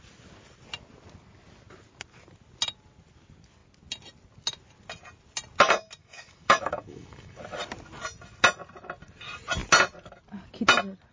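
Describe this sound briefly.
Metal spit rod and binding wire clinking and knocking against a hard coated tray as a spit-roasted pork belly is laid down and handled.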